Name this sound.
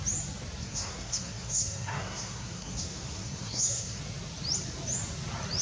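bird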